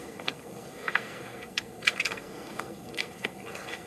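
Light, irregular clicks and taps of a metal watercolour palette tin being opened out and handled, its hinged lids knocking against the tin.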